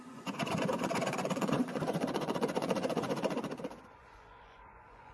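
Hand saw rasping back and forth through a grey plastic pipe coil former, cutting its top off. The sawing stops abruptly about three and a half seconds in.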